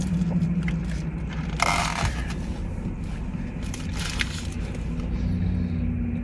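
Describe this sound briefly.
Eating sounds: chewing and the crinkle of foil-lined burger wrappers being handled, with a few short rustles.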